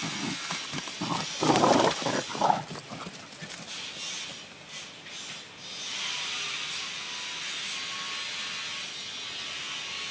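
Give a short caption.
Dogs play-fighting.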